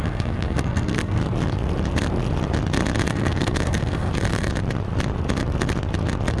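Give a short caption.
Steady low rumble of wind on the microphone of a neck-mounted action camera.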